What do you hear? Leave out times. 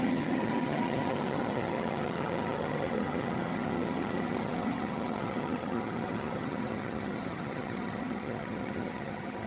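ÖBB class 1144 electric locomotive hauling an empty intercity train past: steady rumble of wheels on rail with a steady high whine.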